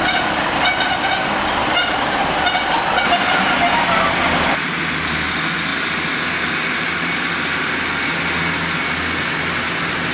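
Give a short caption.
Northern Class 156 diesel multiple unit pulling away.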